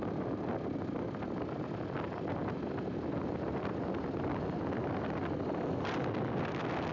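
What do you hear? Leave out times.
Wind buffeting the phone's microphone on a moving two-wheeler, over road and engine noise.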